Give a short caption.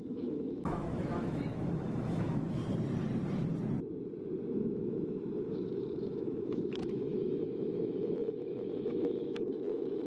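Bobsled roller coaster train running along its open trough track: a steady low rumble, heard in several short clips joined by abrupt cuts. Voices are heard beneath it.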